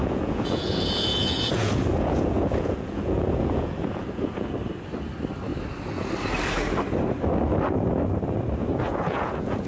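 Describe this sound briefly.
Wind buffeting the microphone of a moving Honda Activa scooter, rising and falling in gusts over the scooter's engine and road noise.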